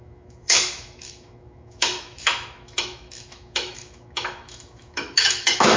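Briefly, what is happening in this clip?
Scattered clanks, clicks and knocks of hand tools and metal parts as a Harley-Davidson Sportster's engine is unbolted from its frame.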